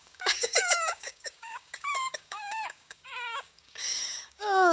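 Dog whimpering: a string of short, high-pitched whimpers, several a second, each wavering up and down in pitch. Near the end comes a louder, longer whine that slides down in pitch.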